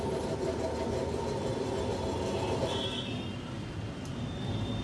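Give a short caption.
Kolkata electric tram running along its street track, heard from inside the driver's cabin: a steady rumble of wheels on rail with an even motor hum.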